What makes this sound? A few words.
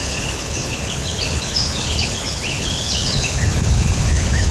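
songbird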